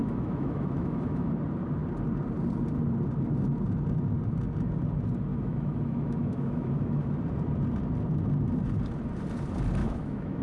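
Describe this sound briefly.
A car driving at steady speed: continuous engine and tyre rumble.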